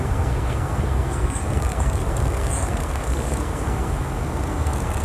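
High-pitched insect buzzing that comes and goes from about a second in, over a steady low rumble. No woodpecker drumming or calling stands out.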